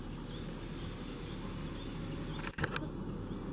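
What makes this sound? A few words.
rural ambience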